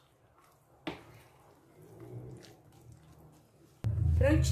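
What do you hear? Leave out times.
Wooden spoon stirring thick, wet chicken-pie batter in a plastic tub: soft wet squelches with scattered short knocks and scrapes of the spoon against the tub, over a faint low hum.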